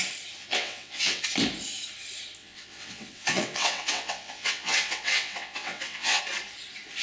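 A metal box grater and a small steel saucepan clinking and knocking against each other and a wooden toy kitchen as they are handled. The knocks come one by one, loudest a little before one and a half seconds in, then close together from about three and a half to six and a half seconds in.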